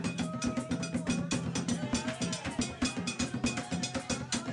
Santiago de Cuba, ritual de vodú, sacrificio de animales